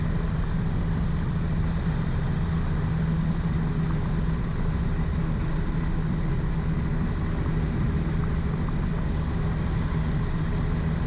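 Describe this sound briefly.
Rotax 582 two-stroke twin engine of a float-equipped gyroplane running steadily as it taxis on water.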